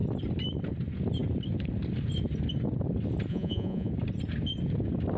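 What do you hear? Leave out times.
Steady wind buffeting the microphone while moving along the road, with short high bird chirps scattered throughout.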